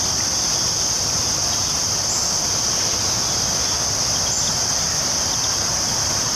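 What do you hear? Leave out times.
A steady, high-pitched insect chorus.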